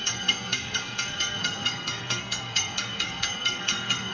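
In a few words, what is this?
railroad bell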